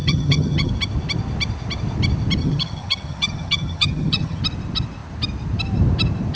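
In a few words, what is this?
Hawaiian stilt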